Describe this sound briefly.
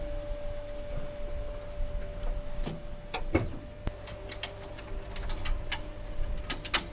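Metal clanking and rattling of a tilting cattle hoof-trimming crate as a cow is brought in and strapped.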